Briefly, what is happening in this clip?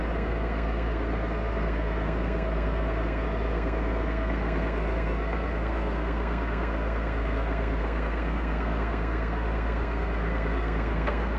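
A vehicle engine idling steadily.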